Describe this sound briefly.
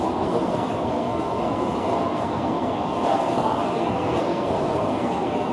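Steady railway station noise heard from the cab of an electric train standing at the platform: an even rumble and hiss that holds level throughout.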